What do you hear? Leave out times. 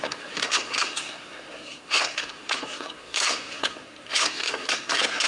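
Foosball in play on a Bonzini table: irregular sharp clacks as the ball is struck by the rod figures and knocks against the table, with the rods rattling as the players work them. The clacks come sometimes singly and sometimes in quick bursts of rattling.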